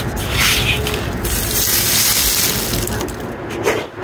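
Powdered rock phosphate fertilizer being shaken out and sprinkled around the base of a shrub: a soft hiss that swells twice, about half a second in and again past the two-second mark.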